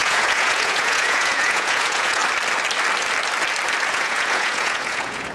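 Audience applauding: dense, steady clapping from a roomful of people that thins and softens about five and a half seconds in.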